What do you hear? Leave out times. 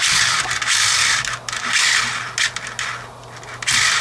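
Daiwa Steez SV TWS baitcasting reel with full zirconia ceramic ABEC 9 ball bearings, its handle cranked in short turns so the gears and bearings whir.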